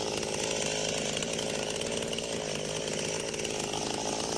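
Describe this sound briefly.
A Piranha chainsaw cutting a block of wood. After a few light knocks.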